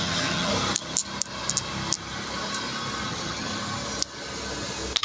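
Steady background noise with a few light, sharp metallic clicks, about a second in and again near the end, as small steel parts are handled.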